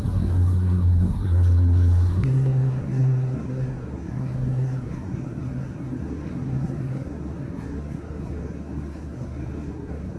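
Low background rumble and hum with no speech. The sound changes abruptly about two and a half seconds in, then carries on quieter and steady.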